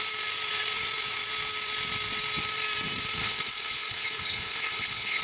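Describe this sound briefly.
Dremel rotary tool running at a steady high whine with a small sanding bit, grinding down the rough edge of a circle cut in sheet metal.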